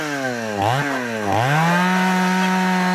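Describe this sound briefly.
Two-stroke chainsaw running at high revs as it cuts wood.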